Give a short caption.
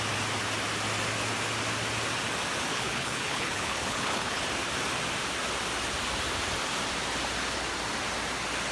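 Fast glacier-fed river running high with meltwater, rushing steadily over rocks.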